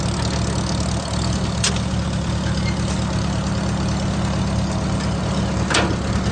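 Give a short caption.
1951 McCormick-Deering W-4 tractor's four-cylinder engine idling steadily.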